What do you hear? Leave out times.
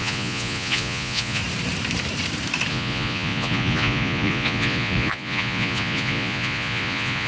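Light rain falling on tree leaves: a steady hiss with scattered crackling drips and a low rumble underneath.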